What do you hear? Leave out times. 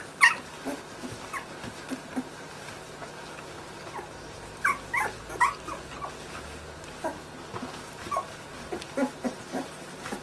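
Two-week-old Siberian husky puppies whimpering and squeaking in short scattered bursts as they beg at their nursing mother.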